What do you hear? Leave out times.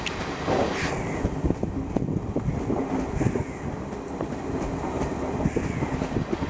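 Passenger coaches of a Garib Rath Express train rolling past close by: a steady rumble with the wheels clattering over rail joints.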